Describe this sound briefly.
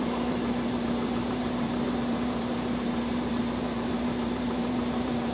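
Steady whir and low electrical hum of indoor grow-tent equipment such as ventilation fans.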